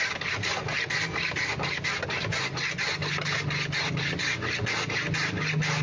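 Rhythmic rasping scrape repeating about four to five times a second over a steady hiss, stopping abruptly near the end.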